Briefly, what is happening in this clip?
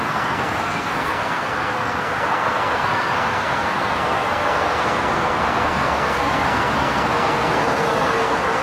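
Steady hum of road traffic, swelling and easing slowly as vehicles pass.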